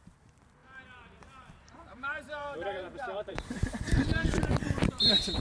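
Voices of players calling out on the pitch, faint at first, then a louder stretch of rumbling noise with knocks. A steady high-pitched tone starts near the end.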